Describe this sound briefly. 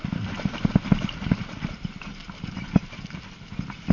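E-bike rattling and knocking as it rolls over cobblestone paving.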